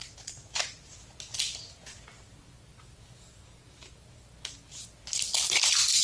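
A card pack's wrapper being handled, torn open and crinkled by hand: a few light ticks and rustles at first, then a couple of seconds of loud, continuous crinkling and tearing near the end.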